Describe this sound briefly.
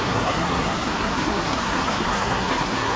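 Small stream rushing over a shallow riffle close by: a steady, even rush of water.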